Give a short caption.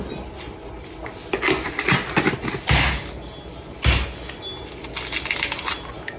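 Kitchen handling sounds: three sharp knocks.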